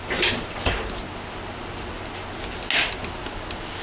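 A few short clicks and knocks of a bottle and a small measuring cup being handled over a stainless-steel counter, the loudest a single sharp click about three seconds in.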